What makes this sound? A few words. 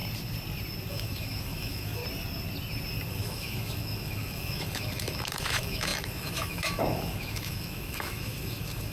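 chicken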